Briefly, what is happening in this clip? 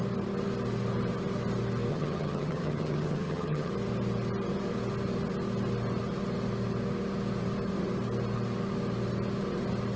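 Lawn mower engine running steadily at working speed.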